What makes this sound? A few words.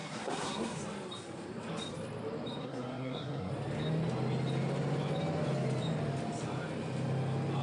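bus engine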